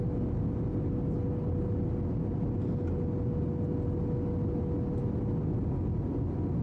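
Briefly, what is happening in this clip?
Steady cabin roar of an Airbus A321 airliner, engine and airflow noise heard from a passenger seat, with a constant mid-pitched hum running through it.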